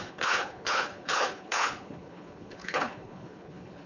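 Ball-peen hammer blows on a mold holding a cast HDPE block, knocking the plastic loose from the mold: about five sharp strikes, roughly two a second, then a pause and one more strike about three seconds in.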